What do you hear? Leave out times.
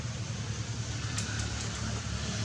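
Steady low engine-like hum.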